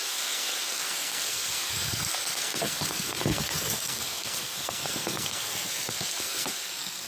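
Steady rain falling in a forest, a continuous hiss dotted with many sharp close drop taps. A few dull thumps come through, the loudest about a third of the way in.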